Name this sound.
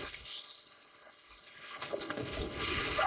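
rooster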